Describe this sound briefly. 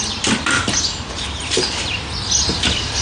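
A small child's footsteps and kick scooter on a doorstep and tarmac driveway: a few light knocks and scrapes.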